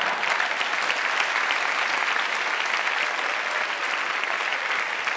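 A large theatre audience applauding, a dense, even clapping that eases off slightly toward the end.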